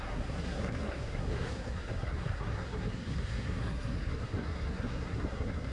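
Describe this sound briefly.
Wind rushing over the microphone of a camera on a moving mountain bike, with the bike's tyres rumbling and its frame rattling over a dirt single-track trail, steady throughout.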